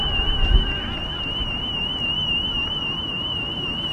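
Facility alarm sounding: one steady high-pitched tone with a fast warble, unbroken, over a low rumble.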